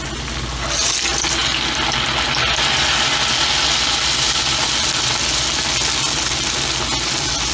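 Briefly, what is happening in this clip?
Urad dal batter fritters (dahi baray) deep-frying in hot oil in a wok, a steady loud sizzle.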